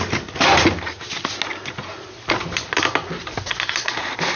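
Irregular light clicks and knocks of uneven loudness: handling noise as the camera is set down and moved. The loudest taps come just after the start and around three seconds in.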